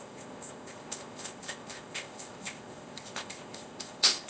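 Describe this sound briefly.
Spatula scraping and tapping against a mixing bowl while thick batter is scraped out into a loaf pan: a string of small irregular ticks and scrapes.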